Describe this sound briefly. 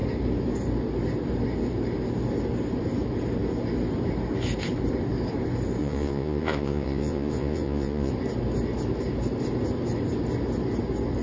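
Soft scratching of a chalk pastel stick rubbed on paper in short repeated strokes, over a steady low room hum.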